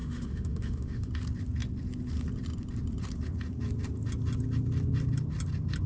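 RC rock crawler's electric motor and twin-speed transmission whining at crawl speed as it climbs rock. Its tyres scrabble on the stone, giving a quick run of small clicks and scrapes. The drivetrain note grows a little louder in the second half.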